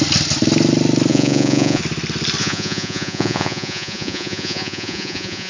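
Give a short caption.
Small underbone motorcycle's engine running close by and pulling away.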